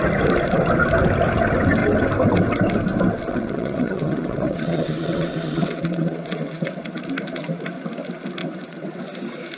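Underwater bubbling and crackling from a scuba diver's exhaled breath, loudest for the first few seconds and easing off after.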